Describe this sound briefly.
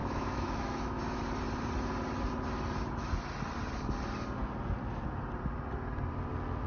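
Air spray gun hissing as two-pack epoxy primer is sprayed, over a steady low hum.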